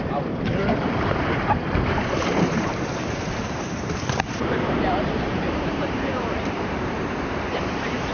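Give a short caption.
Rushing whitewater of river rapids: a steady, even noise of churning water.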